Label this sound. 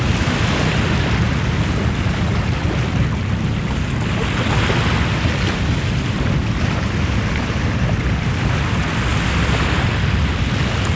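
waves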